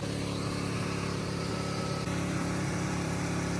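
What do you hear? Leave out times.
A 1979 Ford F-250's 351M V8 runs on its own at a steady, held speed.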